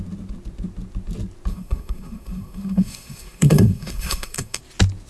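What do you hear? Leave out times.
Scratchy strokes of a pen writing by hand, mixed with small clicks and rustles of gloved hands handling cards and packaging.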